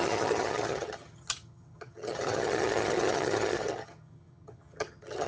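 Lion household sewing machine stitching in three runs, stopping twice for about a second with a sharp click in each pause. It is a test sew of stitch patterns after repair of its upper-thread tension unit, and it is stitching normally.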